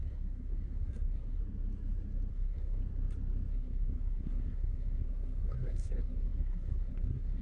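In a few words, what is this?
engine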